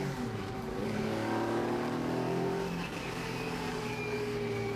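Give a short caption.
Metro 6R4 Clubman rally car's 3-litre V6 engine heard from inside the cabin, pulling hard and revving up and down through the gears, its pitch rising and falling again and again.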